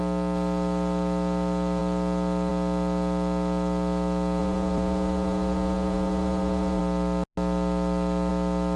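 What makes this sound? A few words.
electrical hum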